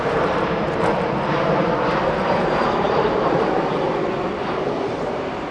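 Jet airliner engines running with a loud, steady roar that eases off slightly near the end.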